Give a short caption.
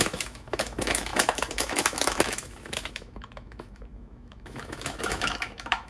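Silicone spatula stirring and scraping crumbly cookie dough with chopped pistachios in a glass mixing bowl, in irregular bursts of gritty rustling and scraping.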